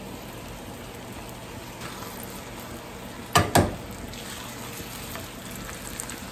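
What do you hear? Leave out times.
Corn tortillas heating in a frying pan with a steady, faint sizzle.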